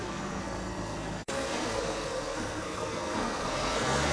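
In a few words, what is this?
van engine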